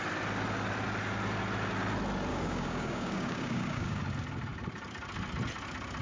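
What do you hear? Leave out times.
1989 Ford 3910 Series II farm tractor's engine running as the tractor drives around, its note rising and falling.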